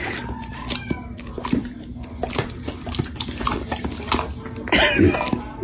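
Hand-held spray bottle squirting again and again at a Bernese Mountain Dog, short sharp spritzes at an irregular pace, mixed with the dog's snapping jaws. About five seconds in, the dog gives a short bark, the loudest sound.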